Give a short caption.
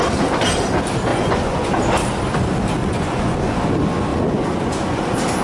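Tatra tram running along the track.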